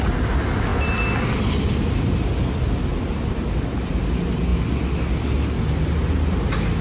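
City street traffic noise: a steady rumble of passing vehicles, with a short sharp click about six and a half seconds in.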